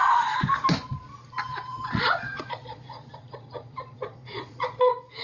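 A boy's loud yell of excitement as his flipped highlighter lands standing upright, then a run of quick bursts of laughter, with a thump about half a second in.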